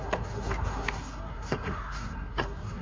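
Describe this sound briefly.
Steel wire brush knocking and scraping against corroded suspension parts in a car's wheel well: scattered sharp knocks.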